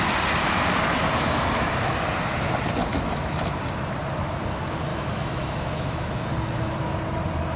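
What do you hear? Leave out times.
Train approaching from a distance: a steady low diesel locomotive rumble with a held humming tone over it, mixed with road traffic.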